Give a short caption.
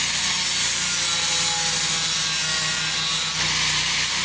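Angle grinder running continuously as it grinds down metal studs welded to the inside of a steel side panel.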